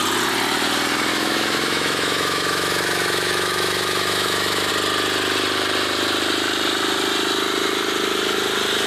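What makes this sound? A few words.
buggy engine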